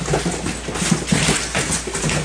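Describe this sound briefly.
Six-week-old Labrador Retriever puppies playing.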